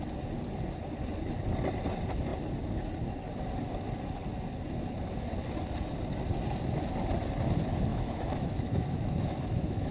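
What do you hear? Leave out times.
Steady rumble of a ski bike's runners sliding over packed, groomed snow while it is towed up a T-bar lift, mixed with wind on the helmet-mounted camera.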